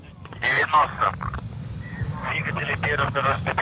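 Speech only: a voice quieter than the surrounding commentary, in two stretches, about a second in and through the second half.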